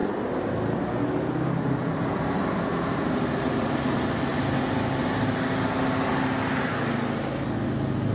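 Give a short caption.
Scania V8 truck engine running, its note shifting up and down.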